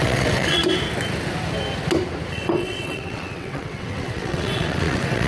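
Three sharp chops of a butcher's cleaver striking into a lamb head on a wooden chopping block, the last two close together, over steady street traffic noise.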